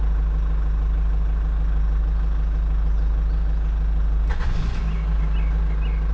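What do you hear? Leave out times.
A motor running with a steady low drone.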